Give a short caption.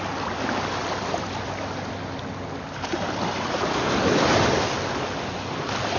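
Small ocean waves washing up the beach and drawing back.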